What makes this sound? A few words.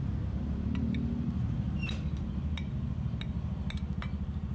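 traffic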